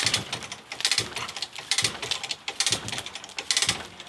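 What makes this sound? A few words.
ratchet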